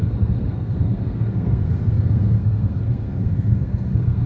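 Steady low rumble inside the cabin of an Airbus A330-300 airliner in flight: engine and airflow noise heard from a window seat.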